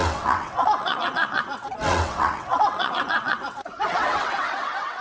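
People laughing and chuckling. A stretch of about two seconds plays again, then about four seconds in the sound cuts to a different, duller recording of laughter and voices.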